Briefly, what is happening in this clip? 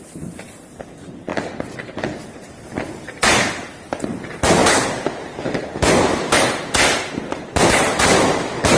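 Five consumer fireworks cakes (multi-shot batteries) firing together.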